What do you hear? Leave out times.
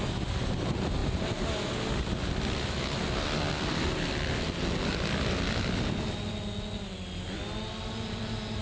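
Dirt-track racing motorcycle engines running hard.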